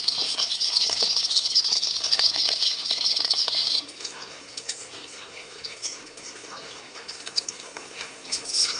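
Split dried fish (daing) frying in hot oil in a wok: a loud sizzle that drops off suddenly about four seconds in to a lighter crackle with scattered pops.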